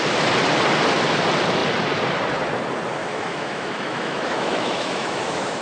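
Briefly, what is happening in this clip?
Ocean surf breaking and washing up a sandy beach.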